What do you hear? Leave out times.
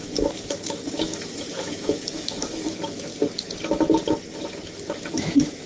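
Bathroom tap running a thin stream into a sink.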